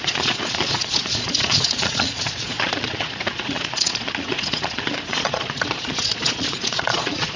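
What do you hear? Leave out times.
Green peas being shelled by hand: pods split open and peas drop, making irregular small clicks and ticks.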